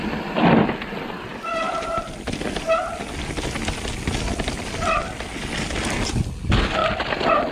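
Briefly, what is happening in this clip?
Mountain bike rolling fast down a loose, rocky dirt trail: a steady rumble of tyres over dirt and rocks, with the bike rattling and knocking over bumps.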